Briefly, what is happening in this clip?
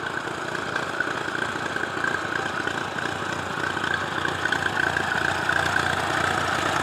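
IHC Deering F12 G tractor's four-cylinder engine running steadily at idle.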